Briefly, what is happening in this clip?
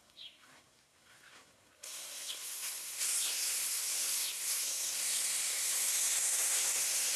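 Skewered meat sizzling on a charcoal grill.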